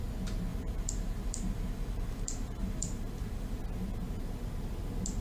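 Computer mouse clicking, about eight short clicks that mostly come in pairs about half a second apart, over a low steady hum.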